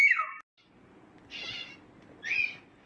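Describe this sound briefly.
A run of bird calls.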